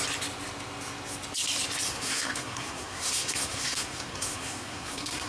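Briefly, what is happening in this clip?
Pages of a hardback book being turned one after another.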